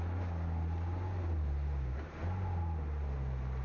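UAZ-469 engine running hard under throttle as the jeep drives through a shallow creek, with water splashing around it. The revs dip briefly a little past two seconds in, then pick up again.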